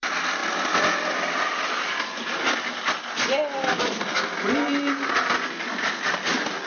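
Small sumo robot's electric gear motors running with a loud, steady whirr, with many knocks and clatter as the robot bumps and pushes against a cardboard box. Voices speak over it.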